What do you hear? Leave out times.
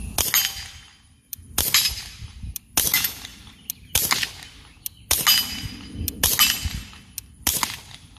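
Ruger Mark IV 22/45 Tactical .22 pistol firing supersonic rounds through a SilencerCo .22 suppressor.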